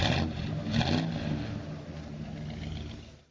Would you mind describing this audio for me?
Idle rev sound.
auto, automobile, burble, car, dragster, drive, engine, fast, hot-rod, idle, ignition, machine, modified, motor, mustang, racing, rev, revving, start, starting, throaty, tuned, vehicle, vroom